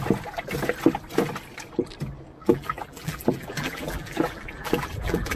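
Irregular knocks and taps against the wooden hull of a small canoe, over water lapping and trickling.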